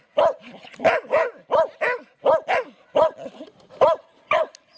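A dog barking repeatedly at a steady pace, about two to three short barks a second.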